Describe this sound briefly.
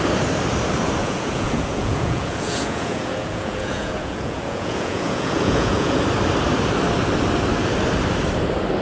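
Ocean surf washing and foaming around rocks as a steady rushing wash.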